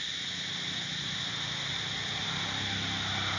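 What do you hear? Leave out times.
Insects droning in a steady high-pitched chorus that grows gradually louder.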